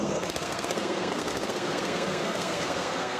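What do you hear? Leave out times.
Ford Fiesta RS WRC rally car's turbocharged 1.6-litre four-cylinder engine revving hard as the car drifts, with tyres squealing.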